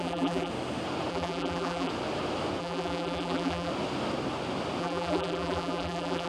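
Loud, steady rush of a swollen, muddy river in flood, the water pouring over a weir and surging along its banks.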